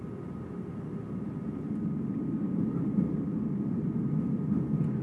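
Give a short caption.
Airbus A330-300 jet engines heard from inside the cabin: a steady low rumble with a faint, thin whine.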